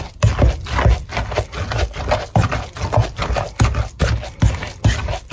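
A hand potato masher pounds curd cottage cheese in a stainless steel bowl, making a series of uneven thumps and knocks, about two or three a second.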